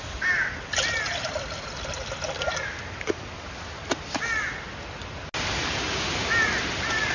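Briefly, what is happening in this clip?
Crows cawing in short runs of two or three calls, repeated throughout, over a steady background hiss.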